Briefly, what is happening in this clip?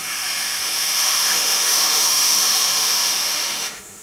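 Air brakes on a loaded grain hopper wagon hissing as compressed air vents from the brake equipment.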